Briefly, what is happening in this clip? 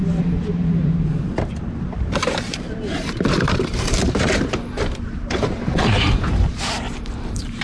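Cardboard packaging, parts boxes and a plastic bag being handled and moved, giving a run of rustles, scrapes and dull thuds.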